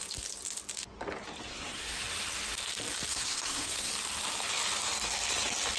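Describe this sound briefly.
Soft patting and rustling of hands pressing stuffed dough flat on a plastic sheet.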